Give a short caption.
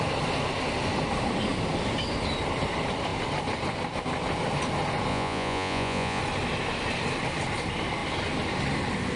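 Indian local train coaches of MEMU type running past at close range: steady, loud wheel and rail noise.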